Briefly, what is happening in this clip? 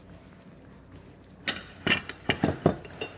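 Metal chopsticks and tableware clinking and tapping against bowls and plates during a meal, in scattered clusters of short sharp clicks.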